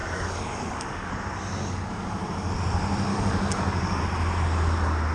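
Street traffic at a city intersection: a motor vehicle's engine running steadily nearby, growing louder about two and a half seconds in.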